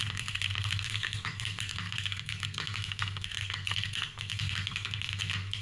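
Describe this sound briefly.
Continuous typing on a custom PLX mechanical keyboard with lubed, filmed NK Silk Black linear switches (Cherry MX tops), a gasket-mounted POM plate with no foam, and GMK keycaps: a dense, steady stream of keystroke clacks.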